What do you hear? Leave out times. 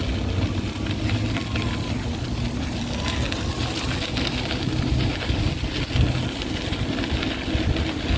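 City street ambience: a steady engine hum from a vehicle close by, growing gradually louder, over a noisy traffic rumble. A few sharp knocks stand out.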